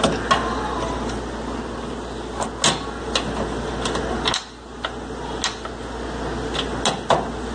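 Plastic clicks and taps from a GE microwave's touchpad panel as it is pressed and clipped back onto the control housing: about ten irregular sharp clicks, the loudest just before four and a half seconds in.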